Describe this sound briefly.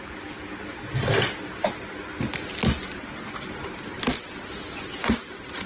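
Cardboard shipping box being opened by hand.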